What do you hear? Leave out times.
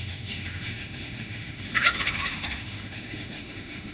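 Wild turkey gobbler gobbling.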